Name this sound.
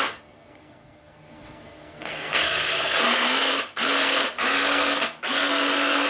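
reciprocating saw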